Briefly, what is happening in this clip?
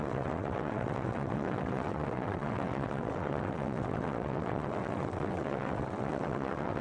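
Steady, loud rush of wind buffeting the microphone of a moving motorcycle, with no distinct engine note or horn standing out.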